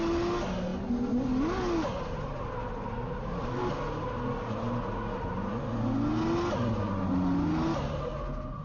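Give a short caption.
Toyota JZX Tourer's straight-six engine heard from inside the cabin, revving up and down again and again through a drift.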